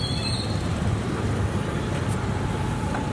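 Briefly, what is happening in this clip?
Steady low rumble of street traffic.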